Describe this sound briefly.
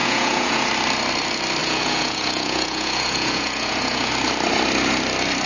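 Computerized pattern sewing machine stitching a shoe upper held in a template, its needle head running steadily at speed.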